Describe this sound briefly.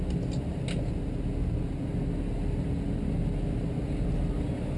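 Steady low rumble of a Sea Ray 330 Sundancer's twin engines idling as the boat creeps ahead at dead slow.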